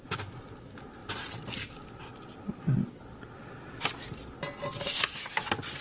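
A cast iron skillet and its paper instruction insert being handled: scattered rustles and light knocks, coming in small clusters about a second in and again around four to five seconds in.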